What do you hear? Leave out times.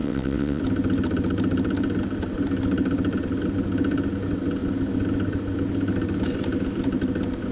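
Electric potter's wheel running at a steady speed, its motor giving a constant hum.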